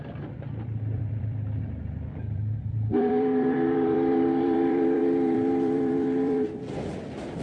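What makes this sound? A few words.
horn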